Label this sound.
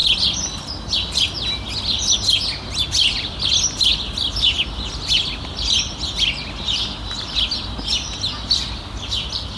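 songbird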